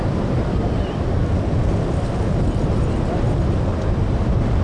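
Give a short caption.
Steady wind rumble on the microphone over the wash of breaking waves and choppy surf.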